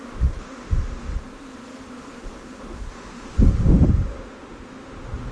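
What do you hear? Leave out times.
A honey bee swarm buzzing steadily, a constant hum throughout, with a few low thuds and rumbles.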